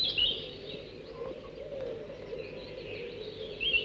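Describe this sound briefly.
Chickadee calling.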